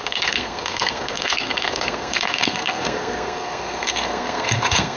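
Small clicks and rattles of a screwdriver working on the plastic truck of a model railroad freight car as the truck is unscrewed and pulled off, thickest over the first two to three seconds; then quieter, with a couple of soft knocks near the end.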